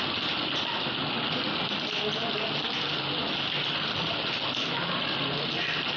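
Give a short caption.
Rainwater runoff pouring off a rock ledge and splashing onto stones and puddles below, a steady splashing hiss.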